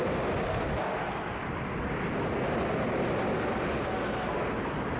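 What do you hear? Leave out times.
Scania trucks and other motorway traffic passing: diesel engines and tyre noise.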